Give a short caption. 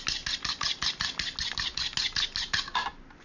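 A metal fork whisking an egg with seasonings in a plastic mixing bowl.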